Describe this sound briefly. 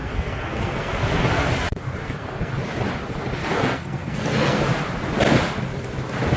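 Sea waves washing up on a sandy beach, with wind on the microphone. The wash swells louder several times.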